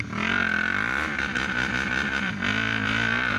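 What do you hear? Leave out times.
Single-cylinder four-stroke engine of a Yamaha sport quad under way, its revs climbing and falling repeatedly as the rider opens and closes the throttle.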